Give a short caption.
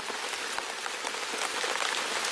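Food frying in hot oil in a pan.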